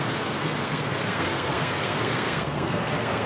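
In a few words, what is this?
rushing noise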